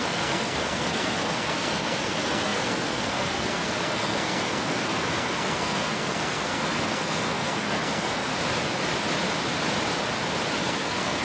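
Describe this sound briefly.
Loud, steady rush of white water cascading over boulders in a fast creek.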